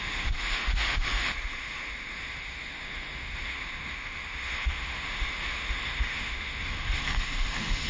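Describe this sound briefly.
Wind buffeting a body-worn action camera's microphone in irregular low thumps, over a steady hiss of wind and shallow surf washing across the flats.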